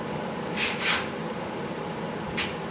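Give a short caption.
Steady mechanical hum filling a small room.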